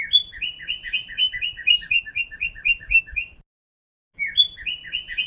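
A small songbird singing two phrases. Each phrase opens with a few notes and then moves into a quick run of repeated two-part notes, about four a second. The second phrase starts about four seconds in, after a short pause.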